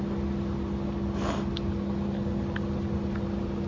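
Steady electric hum of a pump running, which the girl takes, not quite sure, for the pool's filter pump, with a brief rustle about one and a half seconds in and a few faint clicks.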